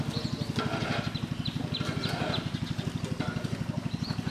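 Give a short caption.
A small engine running steadily with a rapid, even pulse, and short high chirps scattered over it.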